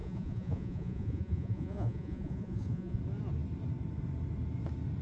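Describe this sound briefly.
Steady low roar of an airliner cabin in flight on descent: engine and airflow noise heard from a window seat.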